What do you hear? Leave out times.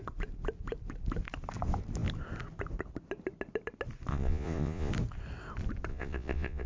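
Close-miked ASMR 'plucking' sounds.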